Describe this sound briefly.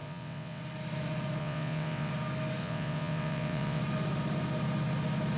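EMD diesel-electric freight locomotives approaching under power and passing close by.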